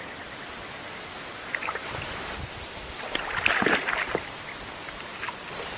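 Water splashing as a large wels catfish is handled at the surface beside a small inflatable boat: a few small splashes about one and a half seconds in, then a louder burst of splashing about three and a half seconds in, over a faint steady hiss.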